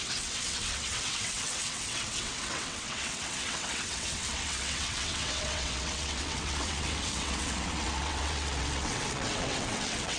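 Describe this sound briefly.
High-pressure water from a car-wash wand spraying across a hot engine bay: a steady hiss of spray with spatter on metal and plastic.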